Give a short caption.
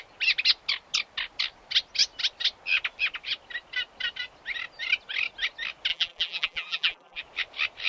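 Reed warbler singing: a long, continuous run of rapid, chattering repeated notes, with no real pause.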